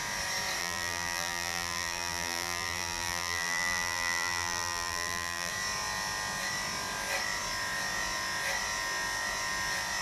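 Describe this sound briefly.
Electric dog grooming clippers running steadily with a high hum as they shave a bichon frise's coat.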